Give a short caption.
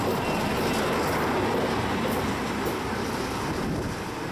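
Two DB class 218 diesel-hydraulic locomotives passing slowly at close range, engines running with wheel and rail noise.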